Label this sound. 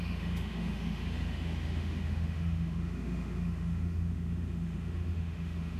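motor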